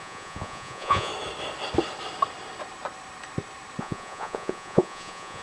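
Light clicks and small knocks from handling a squeeze bottle of cutting fluid at a stopped lathe while oiling a tap, about ten separate taps spread through, the sharpest near the end, with a soft rustle about a second in.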